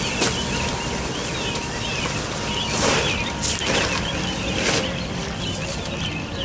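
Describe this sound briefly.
Open-air paddock ambience with a steady hiss and small birds chirping throughout.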